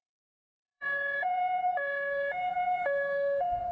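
Ambulance siren sounding a two-tone hi-lo pattern, switching between two pitches about twice a second. It starts suddenly about a second in.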